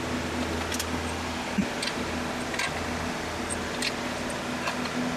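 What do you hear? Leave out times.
Scattered light metal clicks and taps from parts and tools being handled on a Cummins 4BT engine block.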